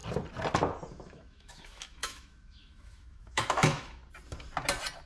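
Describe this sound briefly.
Cordless drill running in short spurts, backing out the screws of a round waffle maker's plastic and stainless steel housing, mixed with knocks and clatter as the metal and plastic parts are handled and set down.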